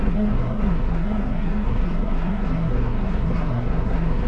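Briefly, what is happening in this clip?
Steady machine hum at one constant pitch.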